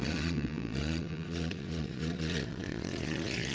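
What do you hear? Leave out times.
Dirt bike engine revving hard, its pitch rising and falling again and again.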